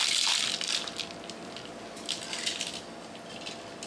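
Ice rattling hard inside a cocktail shaker being shaken, stopping under a second in, followed by a few softer clinks.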